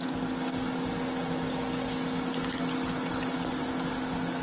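Countertop air fryer running, a steady even hum from its fan and motor, with a few faint rustles and ticks of muffin cases being peeled and muffins being bitten.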